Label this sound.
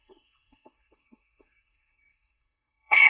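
chicken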